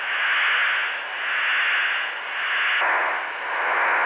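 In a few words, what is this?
shortwave radio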